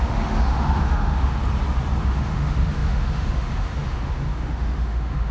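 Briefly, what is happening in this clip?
Steady low rumble of a car's engine and tyres, heard from inside the moving car's cabin, with faint surrounding traffic.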